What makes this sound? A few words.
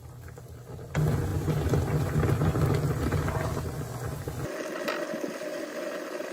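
simmering sauce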